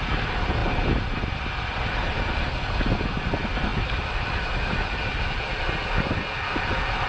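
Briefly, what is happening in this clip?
Steady wind rushing and buffeting over a chest-mounted GoPro's microphone as the road bike rolls along.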